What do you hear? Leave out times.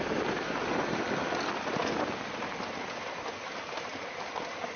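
Motorcycle engine running at low speed as the bike rolls over a rough gravel and rock track, with scattered knocks from stones under the tyres.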